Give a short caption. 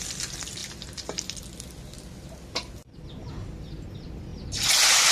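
Hot oil in a metal kadhai, first a faint sizzle with a few ladle clicks.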